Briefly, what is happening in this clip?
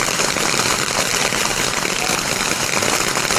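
Aladdin's Cave fountain firework burning, hissing steadily as it sprays sparks.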